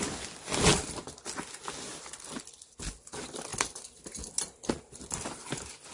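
A canvas and leather rucksack and its plastic wrapping being handled: irregular crinkling and rustling, loudest about a second in.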